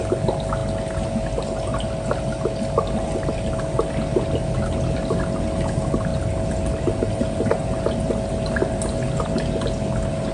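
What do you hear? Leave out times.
Aquarium filter running: water trickling and splashing steadily, with a steady hum and many small ticks throughout.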